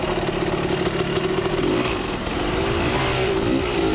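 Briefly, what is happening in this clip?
KTM EXC 300 two-stroke dirt bike engine running hard under the rider.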